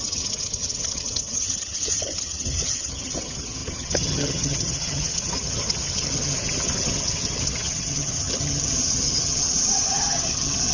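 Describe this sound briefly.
Sliced onions frying in hot oil in a metal kadai: a steady sizzle, with a wooden spatula stirring and scraping now and then.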